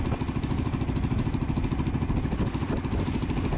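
Small boat's engine running steadily under way, a rapid, even chugging.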